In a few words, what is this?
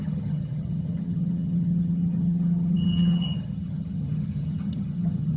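elevator motor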